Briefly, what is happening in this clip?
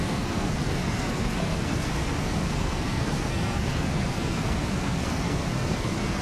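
A mountain stream in flash flood after a cloudburst, rushing in a steady roar of water.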